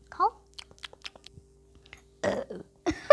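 A burp sound from a child's voice, loud and short, a little under two and a half seconds in and again just after, amid light clicks and taps of small plastic toy dishes and dolls being handled.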